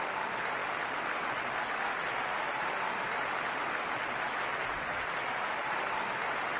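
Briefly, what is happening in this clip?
Sustained applause from a crowd, steady throughout.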